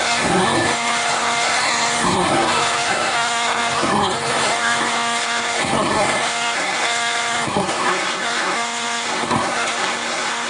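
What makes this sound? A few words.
roll-forming machine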